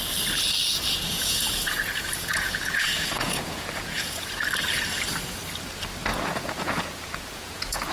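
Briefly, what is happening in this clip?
Small splashes and sloshing of shallow pond water as a hand dips and paddles in it close to the microphone.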